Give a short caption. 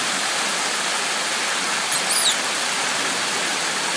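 Shallow forest stream running steadily over rocks.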